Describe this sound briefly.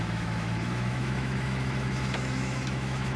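Kubota D782 three-cylinder diesel engine of a ZD221 zero-turn mower running steadily.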